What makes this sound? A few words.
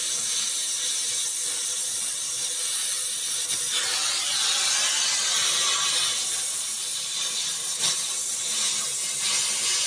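welding torch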